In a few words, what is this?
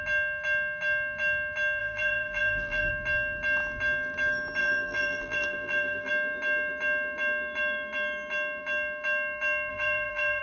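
train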